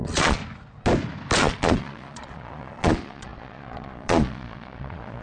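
Aerial firework shells going off at very close range: a string of about seven loud, sharp bangs spaced irregularly, half a second to a second apart, with a couple of faint cracks between them. The last bang, near the end, is drawn out to about half a second.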